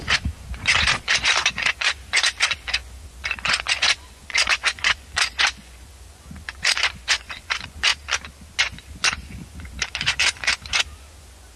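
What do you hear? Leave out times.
A flock of geese calling.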